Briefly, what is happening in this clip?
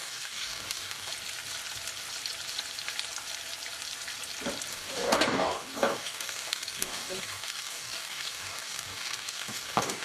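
Tuna steaks searing in olive oil with onions in a nonstick skillet: a steady sizzle, broken by a few brief clatters.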